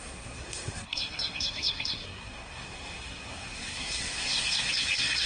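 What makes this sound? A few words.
songbird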